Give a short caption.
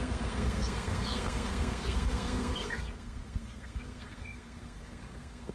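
A mass of honeybees buzzing steadily around an open hive.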